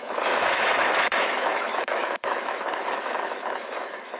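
Rumble and rattling of a magnitude 4.6 earthquake picked up by a home security camera's microphone: a loud, even roar that fades gradually, with a couple of sharp clicks about two seconds in.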